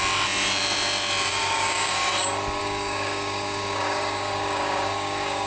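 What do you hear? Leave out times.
Bench-mounted motor spinning a green abrasive wheel with a hatchet blade pressed against it, grinding off the surface: a steady motor whine with a grinding hiss.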